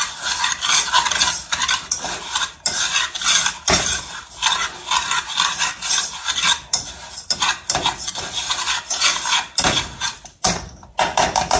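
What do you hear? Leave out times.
Wire whisk stirring granulated sugar with lemon juice and water in a nonstick pot, a gritty scraping of repeated strokes against the pan.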